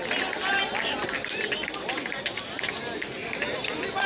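Crowd of spectators at a kabaddi match shouting and talking all at once, many voices overlapping, with scattered sharp clicks throughout.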